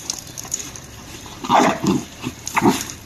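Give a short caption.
Puppies feeding on scraps.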